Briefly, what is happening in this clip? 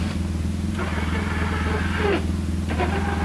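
Side-by-side UTV engine idling steadily while the American Eagle Power Turn's motor swings the plow blade from side to side. The motor whines in several runs with short pauses between them as the blade changes direction.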